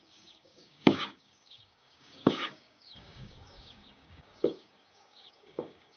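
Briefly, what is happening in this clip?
Cleaver chopping cooked lamb on a wooden board.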